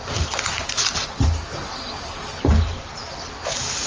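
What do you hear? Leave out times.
Handling noise from yarn and a crochet hook being moved on a cloth-covered table: a few soft knocks and taps.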